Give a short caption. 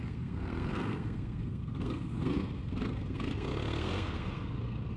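ATV engines running: a steady low idle throughout.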